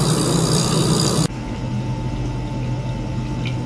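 Small ultrasonic cleaning bath running with water in it, giving a steady hum and hiss. About one and a half seconds in the sound changes abruptly: the high hiss drops away and a steady mid-pitched tone remains over the hum.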